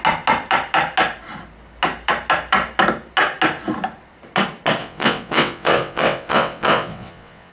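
A chisel struck in quick, light blows, about four a second, in three runs with short pauses, as it pares the edge of a softwood board straight.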